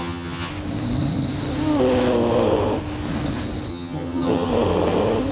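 Sleeping Labrador puppy snoring: two snores of about a second each, the first about one and a half seconds in and the second about four seconds in.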